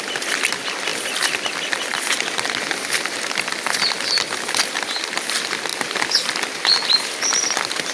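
Light rain pattering steadily, with a few short, high bird chirps about four and seven seconds in.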